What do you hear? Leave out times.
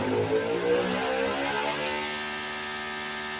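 Spintron rig motoring a Gen V LT V8 without combustion.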